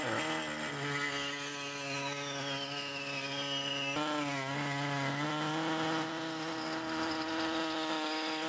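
Ingersoll Rand model 429 pneumatic reciprocating air saw cutting through a strip of steel about 1/16 to 1/8 inch thick held in a vise: a steady buzz with a hiss. Its pitch sags briefly about halfway through, and it cuts off suddenly just before the end.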